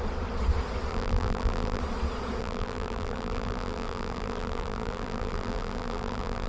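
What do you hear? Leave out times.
Swarm of honey bees in flight: the dense, steady buzzing hum of thousands of bees circling as the swarm gathers into a cluster on a tree limb.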